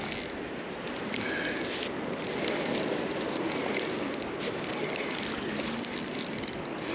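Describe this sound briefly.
Spinning reel being worked against a hooked fish: a steady rattling whir of the reel, dense with fine clicks, with the drag set loose.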